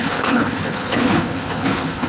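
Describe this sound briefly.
Marinated chicken sizzling in hot oil and masala in a metal kadai while a steel spatula stirs it, with irregular clinks and scrapes of the spatula against the pan over a steady sizzle.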